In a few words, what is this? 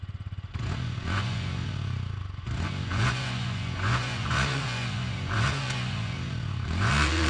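motorcycle engine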